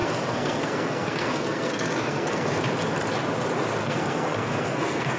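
Cottonseed oil mill machinery running steadily: a chain conveyor drags cottonseed along a floor trench with a continuous metallic clatter and small irregular clicks.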